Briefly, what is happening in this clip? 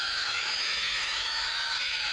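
Electric rotary polisher running with a foam pad on a plastic taillight lens. Its motor whine dips and recovers in pitch again and again as the pad is pressed and moved over the lens.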